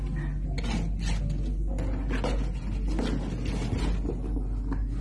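Light clicks and scraping at irregular intervals as a baby armadillo is handled in a cardboard box, its claws and the hand rubbing on the cardboard, over a steady low hum.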